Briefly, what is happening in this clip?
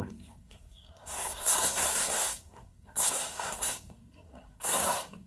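Close-miked eating sounds: wet chewing and mouth clicks on instant black-bean noodles, with crunching of frozen spring onion.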